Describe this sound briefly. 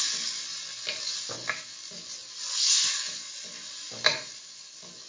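Boiled kidney beans and tomato-onion masala sizzling in a pot as a wooden spatula stirs them through, frying them in the spices.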